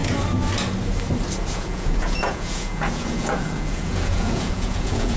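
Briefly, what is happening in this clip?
An elevator in operation: a steady low hum with several sharp clicks and knocks.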